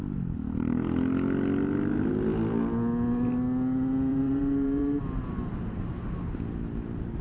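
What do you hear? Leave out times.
Supermoto motorcycle engine heard from the rider's own bike, running at a steady cruise.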